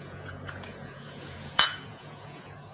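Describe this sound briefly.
Hands handling a small clear plastic cup on a laminated paper sheet: scattered light clicks, taps and rustles.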